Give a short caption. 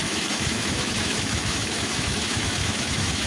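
Hot oil sizzling steadily in a steel kadai as sliced brinjal (eggplant) pieces fry in it.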